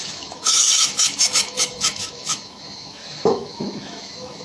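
Fingers rubbing and wiping the rubber diaphragm of a dismantled LPG regulator to clean off deposits. There is a quick series of short scraping strokes in the first two and a half seconds, the first one loudest, and one short low sound about three and a half seconds in.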